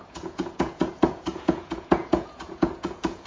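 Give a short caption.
Kitchen knife chopping fresh parsley on a wooden chopping board.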